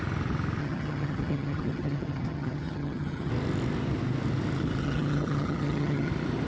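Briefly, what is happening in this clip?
Road traffic heard from a moving vehicle: a steady low engine and tyre rumble.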